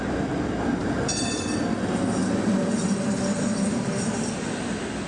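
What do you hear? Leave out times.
Rail streetcar passing close by.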